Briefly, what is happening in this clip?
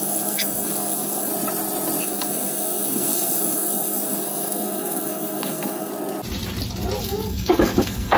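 Stovetop cooking: a pot of water at a rolling boil and battered cod frying in a pan, a steady bubbling and hissing.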